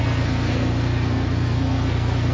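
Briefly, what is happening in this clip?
A Gianni Ferrari PG280DW 28-horsepower ride-on flail mower running.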